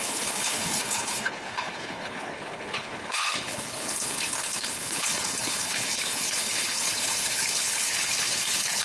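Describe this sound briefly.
Water pouring into a container, refilling a pigeons' empty water dish.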